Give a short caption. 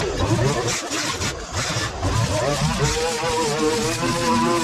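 Line trimmer running as it cuts long grass, its engine pitch wavering up and down as the spinning line bites into the grass.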